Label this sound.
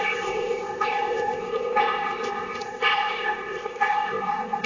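church bell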